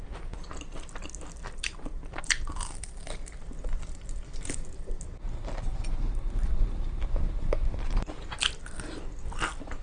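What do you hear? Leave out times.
Close-miked eating: steady chewing and biting with crisp crunches, from spicy malatang and Kyochon Honey Combo honey-glazed fried chicken.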